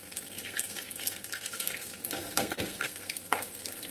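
Spoonfuls of salmon patty batter sizzling and crackling in hot oil in a cast iron skillet, with a few louder clicks partway through.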